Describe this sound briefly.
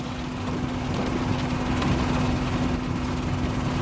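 RUBBLE MASTER RM 100GO! mobile impact crusher with its screen running, crushing asphalt: a steady machine hum under a continuous clatter of broken material.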